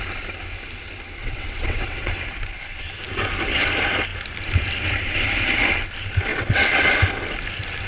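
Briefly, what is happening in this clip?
Snowboard edges scraping across packed snow while carving turns.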